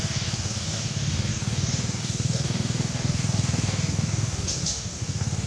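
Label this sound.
vehicle engine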